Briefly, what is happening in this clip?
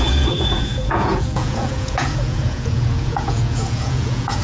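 Wooden spatula scraping thick masala out of a pan into an aluminium pot, with a few sharp knocks of metal on metal and a short high ring after the first one. A steady low hum runs underneath.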